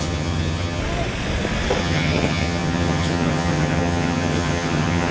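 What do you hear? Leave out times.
Road traffic noise.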